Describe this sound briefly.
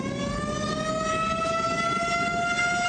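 Air-raid warning siren wailing.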